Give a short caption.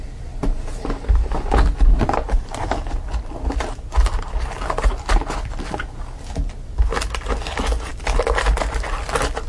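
Hands handling and stacking foil-wrapped 2017 Donruss Optic baseball card packs: crinkling and rustling of the wrappers on and off, with light clicks and taps on the table.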